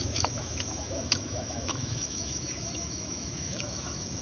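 Insects, crickets, chirring steadily at a high pitch, with a few sharp clicks in the first half.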